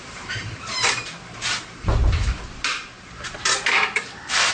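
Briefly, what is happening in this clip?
Hand tools and an aluminium sliding-window frame clinking and scraping in short, irregular strokes while glass is fitted into the panel.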